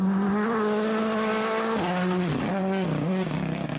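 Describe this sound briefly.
Rally cars at full throttle on a gravel stage, one after the other: a Volkswagen Polo GTI R5.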